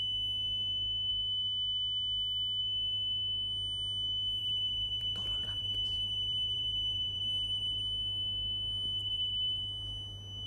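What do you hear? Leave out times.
Steady 3000 Hz pure tone from two Android phones' speakers running frequency-generator apps, picked up by a microphone moving between them.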